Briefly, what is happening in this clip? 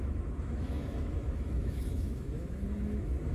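Car driving on the road, its engine and tyre noise a steady low rumble picked up by a dashcam.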